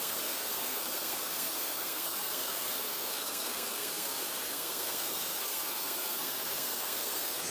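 Steady rushing of a river in heavy flood, an even, unbroken noise. Its sound changes a little near the end.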